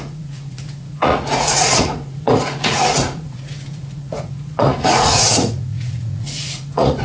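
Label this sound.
hand plane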